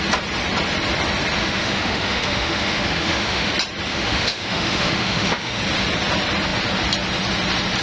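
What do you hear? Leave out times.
Sawmill machinery running steadily, a dense noise with a low hum.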